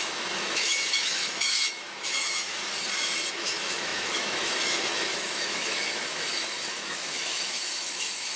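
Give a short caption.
Empty open-top coal cars of a long freight train rolling through a curve: a steady hiss and grind of steel wheels on the rails, with flanges rubbing and squealing.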